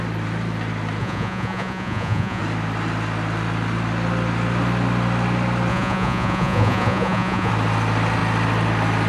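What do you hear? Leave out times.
Caterpillar 416 backhoe loader's four-cylinder diesel engine running steadily, getting louder as the machine drives closer, with a few clanks.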